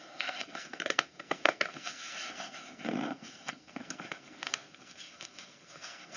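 Paper rustling and crinkling as a hand handles and turns the page of a large picture book, in a string of short, irregular scrapes with a softer thud about halfway through.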